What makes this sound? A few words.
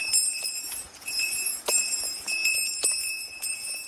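bell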